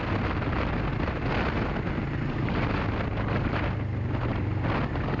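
Adventure motorcycle engine running at a steady speed while riding, with wind rushing over the camera microphone.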